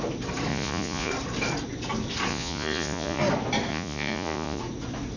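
Commercial kitchen noise: food sizzling in a wok, with scattered clinks and scrapes of utensils over a steady low hum, and a louder clatter a little past halfway.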